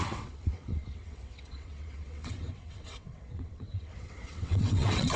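Light handling of a plastic toy monster truck on a glitter-foam board: scattered soft clicks and taps, then a louder rustling stretch about five seconds in as it is moved along.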